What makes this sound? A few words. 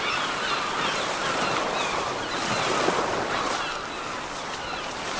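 ocean waves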